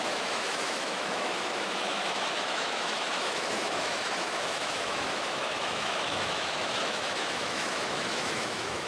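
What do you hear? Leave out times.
Ocean waves and surf rushing, with wind noise on the microphone.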